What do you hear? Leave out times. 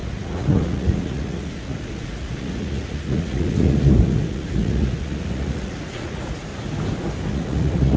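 Thunder rumbling during a rainstorm.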